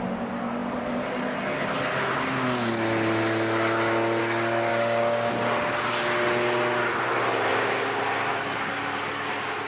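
Car engine running at steady high revs as the car drives through a bend on a race track. The engine note steps down in pitch about two and a half seconds in, then holds steady.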